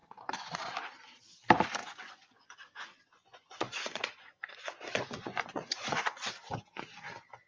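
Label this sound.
book pages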